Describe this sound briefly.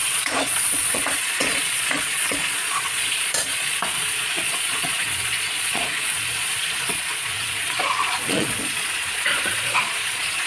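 Boal fish head pieces frying in oil in a pan, sizzling steadily, with a metal spatula scraping and tapping against the pan as the pieces are turned.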